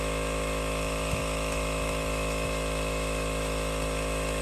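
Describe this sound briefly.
Single onboard 12 V air compressor running steadily, pumping a tyre up through an air hose toward a 50 psi target; it takes a while because it is only a single compressor.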